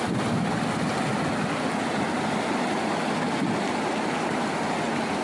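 Fast mountain river rushing over rocks: a steady hiss of running water, with two brief low thumps.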